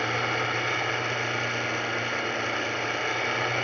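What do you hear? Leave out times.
Motorcycle engine running steadily while riding along the road.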